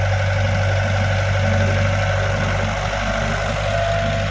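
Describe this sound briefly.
Diesel engine of a Kato crawler excavator running steadily as the machine digs soil and swings a loaded bucket.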